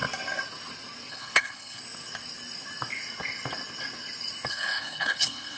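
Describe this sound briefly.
Lever-type can-opener blade of a Ratnik 6E6 multi-tool being pried stroke by stroke around the lid of a tin can.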